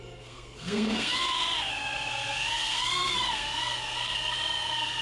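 KingKong/LDARC Tiny GT8 micro FPV quadcopter's four brushless motors spinning up about a second in as it takes off, then a steady high propeller whine as it hovers, the pitch wavering slightly with throttle.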